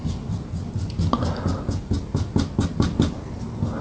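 Brush bristles scratching as thick white oil paint is worked onto canvas: a quick run of faint, short strokes.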